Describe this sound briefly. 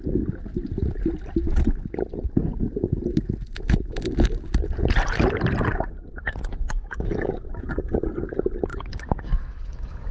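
Water sloshing and gurgling against an underwater action camera as a swimmer moves through the water, in irregular surges.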